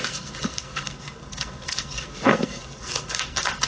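Tarot cards being shuffled and handled: a run of soft, irregular clicks and flicks, with one louder tap about two and a half seconds in.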